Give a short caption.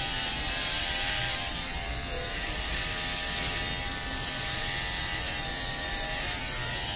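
Cordless electric hair clipper buzzing faintly and steadily as it shaves a man's head close to the scalp.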